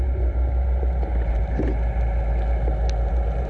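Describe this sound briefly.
Steady, loud low rumble of water rushing past a towed underwater camera housing, with a steady hum from the towing boat's motor carried through the water.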